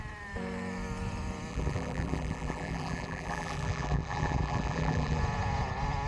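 Modified O.S. 15 CV-R nitro glow engine of an HPI Nitro RS4 2 radio-controlled car running.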